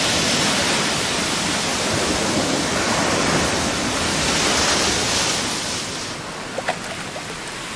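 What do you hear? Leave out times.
Ocean surf washing and breaking on a rocky shore, a steady rush of water.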